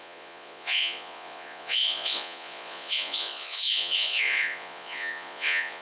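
Baby macaque crying in a run of shrill, high-pitched screams, many falling in pitch, the infant's distress calls as it begs to nurse. A sharp thump sounds right at the start.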